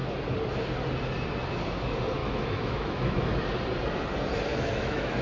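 Steady background din of a busy indoor shopping mall: a continuous wash of crowd noise and people walking.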